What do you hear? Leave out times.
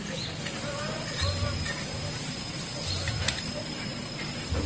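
A few sharp metal clicks as parts and tools are handled on a motorcycle's exposed clutch assembly.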